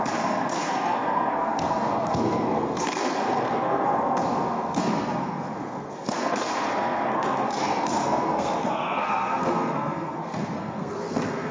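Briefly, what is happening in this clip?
Racquetball rally in an enclosed court: a rapid run of sharp whacks as the rubber ball is struck by racquets and rebounds off the walls and floor, each hit echoing.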